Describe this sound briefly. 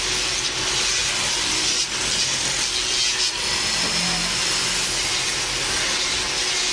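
Belt-driven wood lathe running while a hand chisel cuts a spinning wooden cricket bat handle: a steady hiss and scrape of wood being turned over the machine's hum.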